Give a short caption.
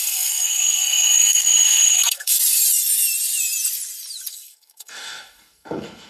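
Handheld circular saw cutting a board.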